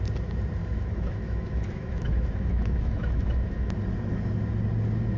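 Car driving slowly along a paved road, heard from the vehicle: a steady low rumble of engine and tyre noise.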